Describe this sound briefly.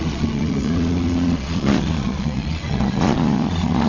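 Cruiser motorcycle engine running at idle close by: a loud, steady low rumble with a few short sharp sounds over it.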